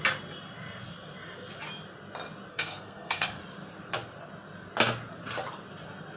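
Steel kitchen utensils clinking and knocking as they are handled and set down on the counter, about half a dozen separate strikes at irregular intervals, over a low steady hum.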